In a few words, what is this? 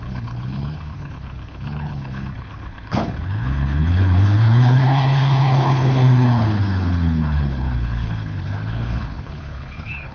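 van engine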